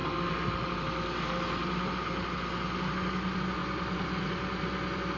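Diesel engines of a Volvo EW130 wheeled excavator and a farm tractor running steadily at a constant speed while the excavator loads the tractor's trolley with soil.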